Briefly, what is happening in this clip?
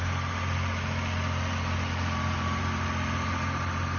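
Engines of antique farm tractors, a large John Deere among them, running steadily as the tractors drive past one after another.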